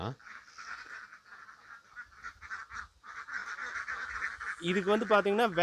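A large flock of domestic ducks quacking together in a dense, continuous chatter that dips briefly about three seconds in. A man's voice cuts in over the flock near the end.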